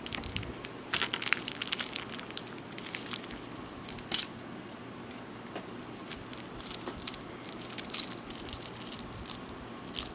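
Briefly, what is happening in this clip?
Scattered small metallic clicks and clinks as fingers fit a treble hook and split ring onto a bottle-cap fishing lure, with an occasional rustle of a plastic hook packet.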